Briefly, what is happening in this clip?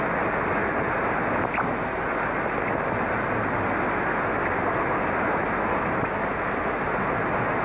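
Steady radio static hiss from an HF transceiver receiving on the 11-metre band, an open channel with no voice coming through.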